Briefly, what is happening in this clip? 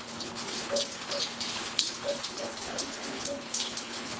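Steady rain falling on a pool and patio, with many irregular drips and short pitched plinks, over a steady low hum.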